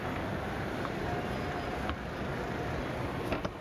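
Busy indoor lobby ambience: a steady low rumble with a murmur of crowd voices, and a few sharp clicks, one about two seconds in and a quick pair near the end.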